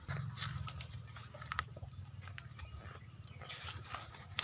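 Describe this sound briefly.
Chickens clucking low and steadily.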